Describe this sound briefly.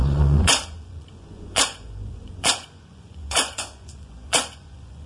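Shark semi-automatic CO2 air rifle in 5.5 mm, firing spherical pellets shot after shot.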